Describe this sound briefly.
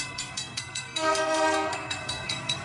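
A crossing bell rings steadily while an approaching CN freight train's EMD SD75I locomotive sounds its multi-note air horn in the grade-crossing pattern: long, long, short, long. After the last blast the train passes close by, with loud rushing noise and wheels clacking over the rail joints.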